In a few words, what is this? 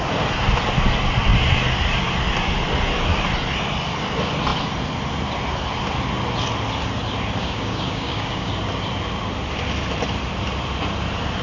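ambience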